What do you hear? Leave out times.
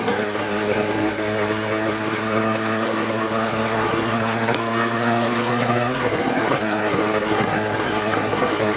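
Motorcycle engine running while riding, with wind and road noise on the microphone.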